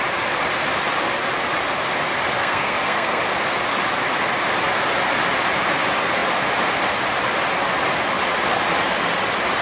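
Heavy storm rain falling outside: a steady, even hiss.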